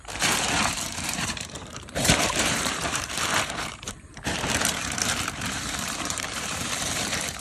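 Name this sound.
plastic sheet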